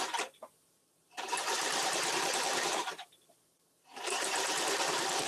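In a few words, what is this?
sewing machine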